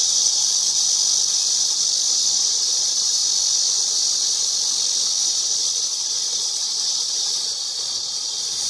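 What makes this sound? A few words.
cicada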